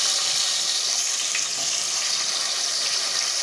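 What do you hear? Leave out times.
Sliced onion sizzling in hot oil in a steel pot, just added to whole spices and dried red chillies: a steady frying hiss that eases a little as it goes on.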